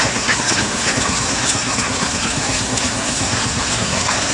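Steam showman's traction engine running steadily, a fast even beat with a few sharp clicks, the loudest near the end.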